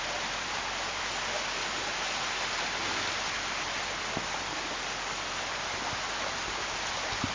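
Steady hiss of a small waterfall's water rushing over rocks, with a few faint ticks.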